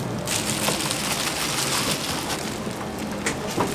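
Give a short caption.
Kitchen knife slicing boiled offal on a plastic cutting board.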